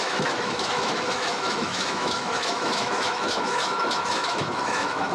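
Watermill machinery, a grinding stand, running at full speed with a steady hiss and a regular clatter. It is loud enough to drown out talk.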